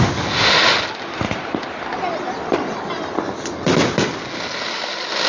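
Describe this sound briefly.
Aerial fireworks going off: a string of sharp bangs from shells bursting.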